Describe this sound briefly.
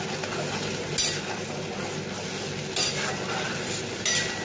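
Steel spatula stirring and scraping thick spice paste frying in oil in a pan, over a steady sizzle: the masala being fried down (kasha) for a curry.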